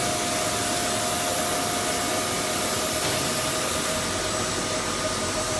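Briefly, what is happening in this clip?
Semi-automatic HPL laminate cutting line running: a steady machine whine over a loud rushing noise.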